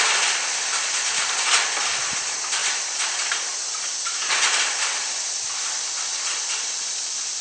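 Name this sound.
wire mesh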